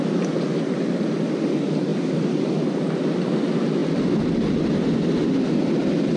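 Steady rushing noise of wind and water. About halfway through, a low rumble of wind on the microphone joins in and the noise grows a little louder.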